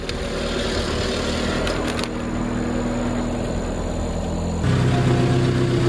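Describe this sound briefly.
A four-wheel-drive truck's engine running at low revs as the truck creeps over a laptop.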